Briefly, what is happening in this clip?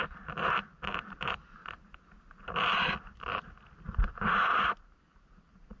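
Water splashing and sloshing at the surface in irregular bursts.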